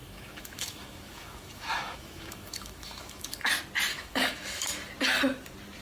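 Mouth sounds of eating instant cup noodles: quiet chewing, then a run of six or so short, sharp slurps and mouth noises about three and a half seconds in.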